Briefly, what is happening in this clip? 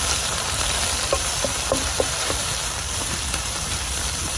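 Chopped green peppers frying in oil in a frying pan over a wood fire.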